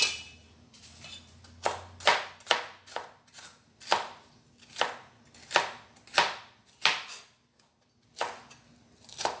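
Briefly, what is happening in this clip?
Broad-bladed kitchen knife dicing a red bell pepper on a wooden cutting board.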